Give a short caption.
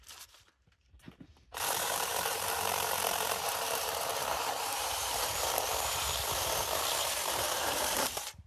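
Zeeksaw electric chainsaw cutting through firewood in two long cuts.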